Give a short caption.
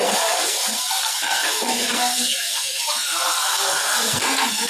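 Water running steadily from a tap into a basin.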